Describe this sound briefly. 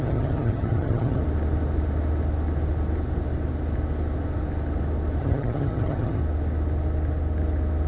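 Cabin noise of a car driving at highway speed.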